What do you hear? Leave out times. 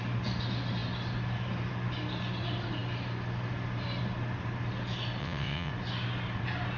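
Toast frying in butter in a skillet, sizzling, with a few sharp clinks of a metal fork against the pan. A steady low hum runs underneath.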